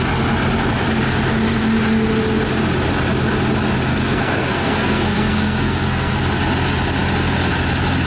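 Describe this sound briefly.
Diesel engines of two single-drum road rollers, a HAMM 3410 and a Sakai, running steadily while compacting a gravel road base: a loud, even low hum, with a higher tone that comes and goes.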